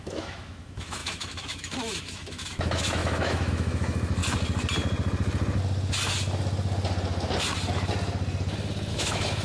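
Trampoline bouncing: the mat and springs sound with a crisp stroke about every second and a half. A small engine runs steadily under it, coming in louder about two seconds in.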